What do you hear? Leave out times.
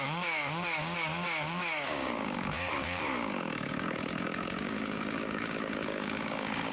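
Holzfforma G660 chainsaw, a Stihl 066 clone with a two-stroke engine, running without cutting, its revs rising and falling over and over with a few stretches held high. The saw is new out of the box and its carburettor has not been adjusted.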